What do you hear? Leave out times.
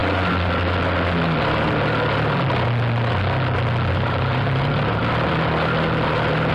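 ATV engine running close and loud as the machine travels the trail.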